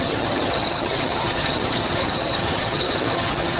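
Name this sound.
cricket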